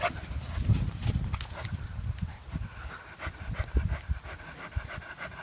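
A dog panting after a run, the breaths coming in a quick, regular rhythm in the second half, over low rumbling noise on the microphone.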